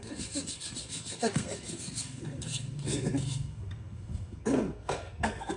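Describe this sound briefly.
Butcher's knife scraping and slicing meat off a rack of ribs on a wooden chopping block, in quick repeated rasping strokes.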